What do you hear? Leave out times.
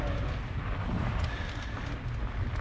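Mountain bike rolling down a loose gravel track, its tyres crunching and clattering over stones.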